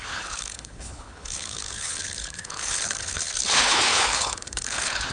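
Daiwa Windcast carp reel's clutch (front drag) slipping and giving line to a running carp, the spool turning with a smooth mechanical sound. A louder rush of noise comes about four seconds in.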